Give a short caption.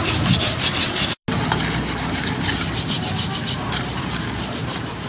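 Hands scrubbing coarse salt over the skin of a whole giant snakehead fish in an aluminium bowl: a gritty, scratchy rubbing in quick, irregular strokes.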